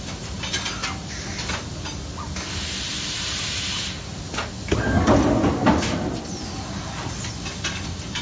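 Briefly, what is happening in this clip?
Automatic hot-forging line cycling.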